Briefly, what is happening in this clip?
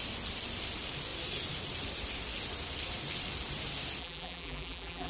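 Steady hiss of water spraying from the sprinkler nozzles of an automatic solar-panel cleaning system onto the panels.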